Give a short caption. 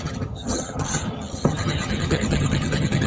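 Blue crayon rubbing back and forth on a sheet of paper lying on a wooden table, a steady scratchy scribbling.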